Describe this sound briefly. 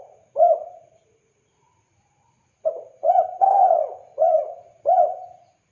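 Spotted dove cooing.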